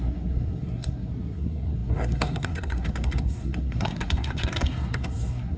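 Typing on a computer keyboard: one click about half a second in, then a quick run of key clicks from about one and a half seconds in, tailing off near the end.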